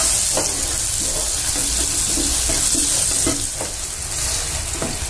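Cubes of eggplant sizzling as they fry in mustard oil in a nonstick pan, with a spatula scraping and tapping against the pan several times as the pieces are turned.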